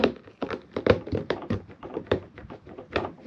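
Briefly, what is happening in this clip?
Plastic quick-release fuel line connector on a fuel pump assembly being pushed and worked by gloved hands: a string of small clicks and knocks.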